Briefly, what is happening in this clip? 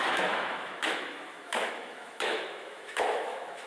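High heels climbing stone stairs.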